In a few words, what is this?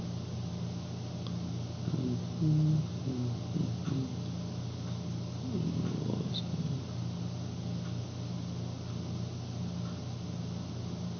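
hum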